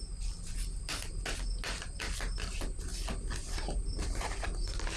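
Tarot cards being handled: a run of light, irregular clicks and scrapes, several a second.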